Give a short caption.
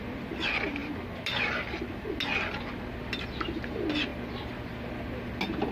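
Metal ladle clinking and scraping against a steel wok a few times while stirring thick mung bean stew in coconut milk, with a low steady hum underneath.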